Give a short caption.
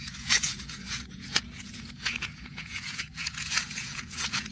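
Printed cardboard 3D puzzle pieces handled and pushed together by hand: crisp rustling and scraping of card with many short clicks and snaps as tabs slot into place.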